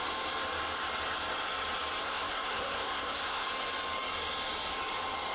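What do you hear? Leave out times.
Handheld hairdryer running steadily, blowing air across wet acrylic paint on a canvas. A thin, steady motor whine sits over the rush of air.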